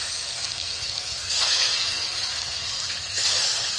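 Turmeric-coated pieces of foli fish (featherback) sizzling as they fry in hot oil in a kadai. The sizzle surges louder three times, at the start, about one and a half seconds in and near the end, as more pieces are slid into the oil.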